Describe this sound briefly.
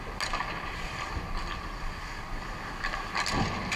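Ice hockey play.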